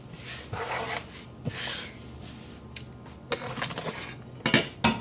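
Soft scraping and rustling as a stainless steel mixing bowl with a wire whisk is handled and lifted off a wooden counter, then two sharp clinks near the end.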